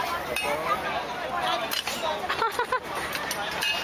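Children's voices and chatter in a playground, with a few short, sharp sounds between two and three seconds in.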